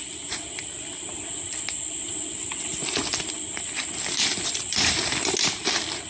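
Footsteps crunching through dry leaf litter on a rainforest floor, with stems and leaves brushing and twigs cracking. A few sharp cracks come about halfway in and a quicker run of rustling comes near the end, over a steady high-pitched drone.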